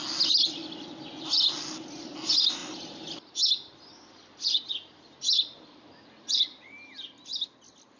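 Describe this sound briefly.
First an insect's rapid, regular chirring.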